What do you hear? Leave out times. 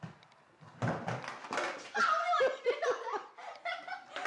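Skateboard wheels rolling on a concrete floor, with the board clacking and slapping down several times as a rock to fakie is botched and the board gets away from the rider.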